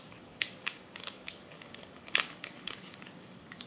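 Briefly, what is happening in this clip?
Origami paper crinkling and crackling as it is folded and pinched by hand.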